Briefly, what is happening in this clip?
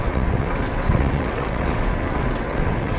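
Wind buffeting the microphone of a camera on a moving bicycle, a steady rushing noise with low gusts.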